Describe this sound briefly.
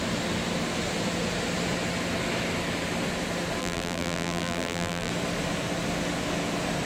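Panko bread-crumb production line running: a twin-screw food extruder and its electric motors make a steady mechanical din with a low hum.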